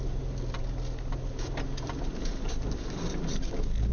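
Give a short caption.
Mercedes 230GE's petrol four-cylinder engine running under load at low speed, heard from inside the cab, its note rising and falling as the throttle changes. Frequent knocks and clatters from the body and loose items in the cabin as the vehicle lurches over rough ground.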